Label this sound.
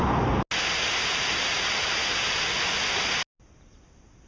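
hiss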